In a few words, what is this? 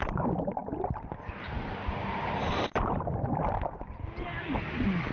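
wave pool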